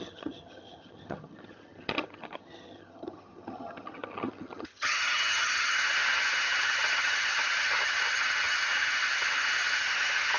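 A few light knocks and rustles, then a wet-and-dry shop vacuum switches on about halfway through. It runs loud and steady with a high whine, its hose held in the springs of a bench-seat base to suck out debris.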